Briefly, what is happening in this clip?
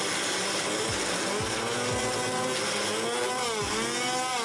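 Small bullet-style Mix n Blend blender running, grinding red chilies with shallots, garlic and candlenuts into a spice paste.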